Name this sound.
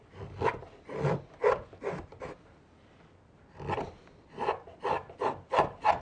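wood carving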